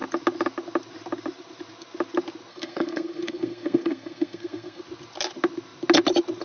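Rapid, irregular small clicks and rattles of small blaster parts being handled, over a steady hum. The loudest clicks come about five and a half and six seconds in.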